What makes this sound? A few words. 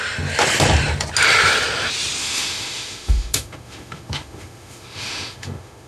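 object handling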